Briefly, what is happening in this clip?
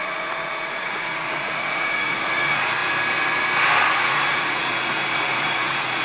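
Vacuum cleaner motor running steadily with a whining hum.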